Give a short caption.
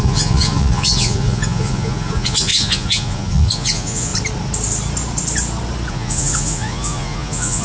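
Birds chirping in the trees.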